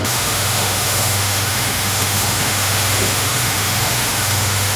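A short knock at the very start, then water spraying from a hose in a steady hiss.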